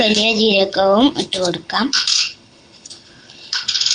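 A person's voice without clear words, then two short dry rustles of cumin seeds shaken from a plastic container onto chopped vegetables in a pressure cooker.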